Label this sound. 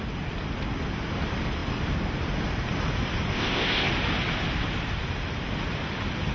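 storm surge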